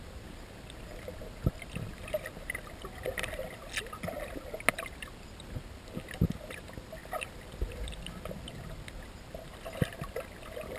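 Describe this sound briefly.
Muffled underwater sound picked up by a camera below the surface.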